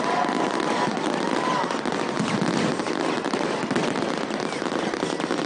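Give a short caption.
Fireworks going off in a dense, continuous crackle of rapid small pops from glittering, crackling effects.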